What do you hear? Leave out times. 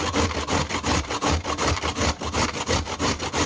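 Carrot being grated on a stainless steel box grater.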